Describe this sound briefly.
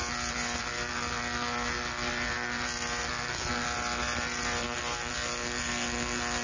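Large Tesla coil firing continuous arcs into the air, its discharge making a loud, steady buzz.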